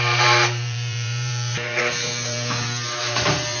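An old corded electric hair clipper with a plastic guard buzzing steadily. It rasps brighter in the first moment as it cuts into hair behind the ear, then runs on with small changes as it is moved over the head.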